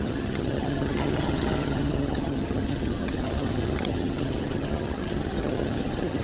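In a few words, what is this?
street traffic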